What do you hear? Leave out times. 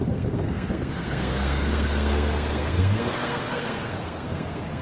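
Car driving on a city street: engine running with tyre and road noise.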